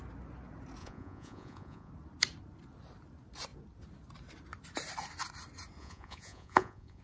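Wooden panels of a Japanese yosegi marquetry puzzle box (himitsu-bako) being slid and pushed as it is opened: several sharp wooden clicks and taps, the loudest about six and a half seconds in, with light wood-on-wood sliding scrapes.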